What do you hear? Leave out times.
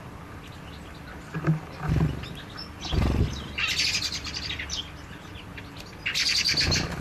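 Finches chirping in short, scattered high calls around a seed feeder, with a few louder short noises in between.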